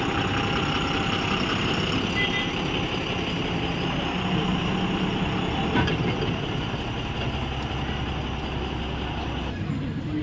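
A diesel bus engine running steadily close by, amid the general noise of other vehicles.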